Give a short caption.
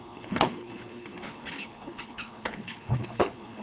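Steady background hum.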